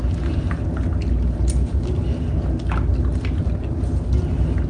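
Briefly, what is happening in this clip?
Gloved hands squeezing and turning wet raw pork cubes in a glass bowl: soft, irregular wet squelches and a few sharp ticks over a steady low hum.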